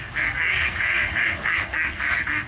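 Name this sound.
duck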